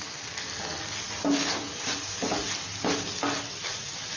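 Thick cauliflower masala sizzling in a pan while a wooden spatula stirs it, with about four sharp knocks of the spatula against the pan from about one and a half seconds in.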